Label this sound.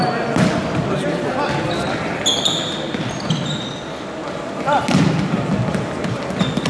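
futsal ball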